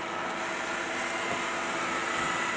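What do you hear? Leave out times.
HO scale model locomotives running on track.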